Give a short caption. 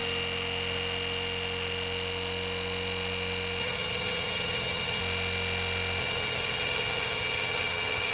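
Corded Skil jigsaw running at steady speed as its blade cuts a straight line through a sheet of HDPE plastic, a constant motor whine with the blade's buzz.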